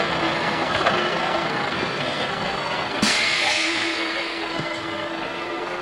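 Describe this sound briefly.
Truck engine running.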